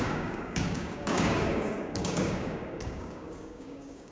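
A volleyball being hit back and forth by players passing it: several sharp thumps about a second apart, each ringing on in the echo of a large gym hall.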